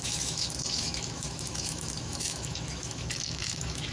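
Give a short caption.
Breaded curry bread deep-frying in hot oil in a commercial fryer: steady sizzling with scattered crackles and pops, over a constant low hum.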